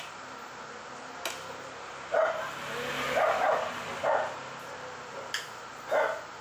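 A dog barking about six times in short barks, starting about two seconds in. A few sharp clicks of metal utensils on a plate.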